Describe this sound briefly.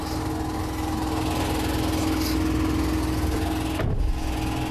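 An engine running steadily at an even pitch.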